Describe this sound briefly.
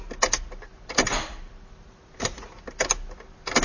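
The starter of a 1984 BMW E30 318i clicks when the key is turned but does not crank the engine.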